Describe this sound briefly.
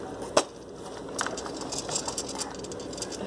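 Room tone with scattered light clicks and knocks.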